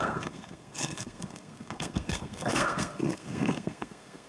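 Irregular rustling and crackling of leaves and plants brushing against a camera held low in the undergrowth, with scattered sharp clicks. It fades near the end.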